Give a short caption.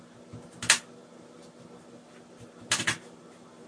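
Watercolour brush knocking and dabbing against a metal paint box and the paper: about five short, irregular clicks over a faint steady hum.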